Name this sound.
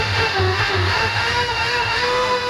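race car engine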